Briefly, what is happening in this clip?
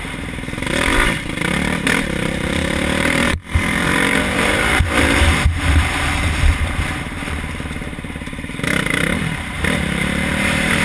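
KTM 350 SX-F four-stroke single-cylinder motocross engine, heard from the rider's helmet, revving hard and falling off again and again through gear changes and off-throttle stretches.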